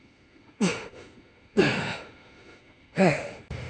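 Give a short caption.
A man breathing hard after a heavy set of dumbbell presses.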